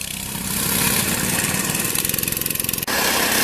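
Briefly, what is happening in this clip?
Go-kart engines, small single-cylinder utility engines, running loudly on the move, swelling and fading as the karts pass.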